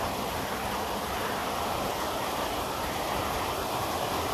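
Steady rain falling, an even rushing noise with no breaks.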